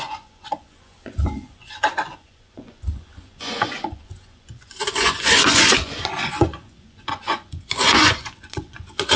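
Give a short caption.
Chef's knife cutting red potatoes into chunks on a wooden cutting board: irregular slicing strokes with the blade rasping through the flesh and knocking on the board, a few knocks sharper than the rest.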